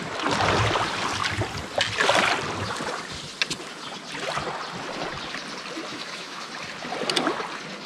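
Water sloshing and lapping against the hull of a small wooden outrigger boat in shallow water, swelling and fading every second or two, with a few light knocks.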